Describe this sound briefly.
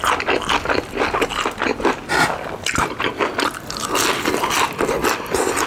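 Close-up crunching and chewing of an extra-crispy fried buffalo chicken nugget dipped in sauce: a steady run of crisp crackles as the breaded coating is bitten and chewed.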